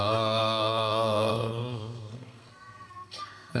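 A voice singing a line of Gurbani kirtan, holding the last note with a wavering pitch for about two seconds before it fades away. The next line starts right at the end. A steady low drone runs underneath.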